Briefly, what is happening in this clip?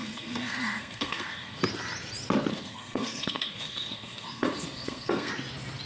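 Booted footsteps of cadets marching on a dirt parade ground.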